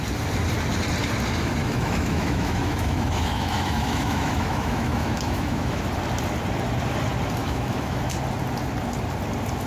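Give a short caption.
Steady rain falling, with a few sharp drip ticks.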